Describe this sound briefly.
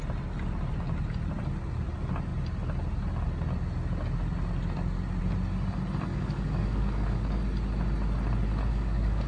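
A car driving through floodwater on a wet road, heard from inside the cabin: a steady low engine and tyre rumble.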